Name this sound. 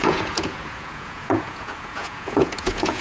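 hammer and ratchet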